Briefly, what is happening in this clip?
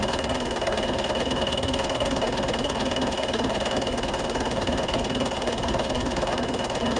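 Steady mechanical whir with a constant hum and a thin high whine, unchanging throughout, with no distinct events.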